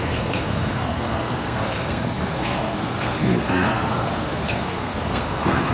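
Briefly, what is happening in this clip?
Steady, high-pitched insect chorus: a continuous, unbroken trill of insects such as crickets.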